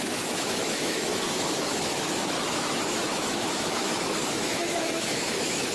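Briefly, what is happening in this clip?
Waterfall water rushing steadily over rocks, a constant full-band roar with no breaks.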